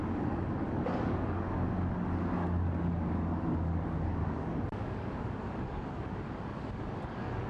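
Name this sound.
siren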